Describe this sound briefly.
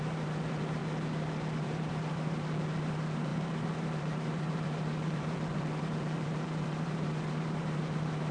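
Air conditioner fan running with a steady hum and even rushing noise.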